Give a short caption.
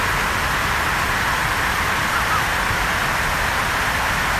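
Steady background hiss with no distinct sounds standing out.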